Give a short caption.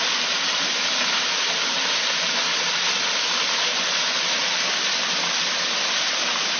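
Steady rush of a low-flow waterfall, thin streams of water splashing down a sandstone face into a shallow pool.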